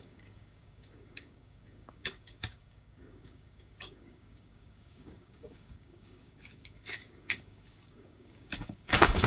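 A cat toy jingling and tinkling lightly in short, scattered bursts as a cat bats and mouths it, with a louder rustle about eight and a half seconds in.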